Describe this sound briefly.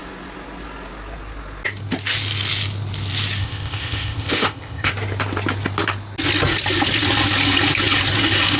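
Kitchen tap running into a stainless steel sink while coriander seeds are washed under it, with knocks and clatter of handling before and after.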